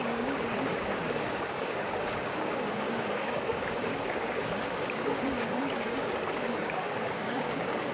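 Water running steadily over rocks in a stream, with a faint wavering tone underneath.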